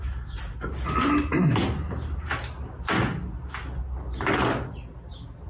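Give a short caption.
Handling noises: a few rubs and scrapes.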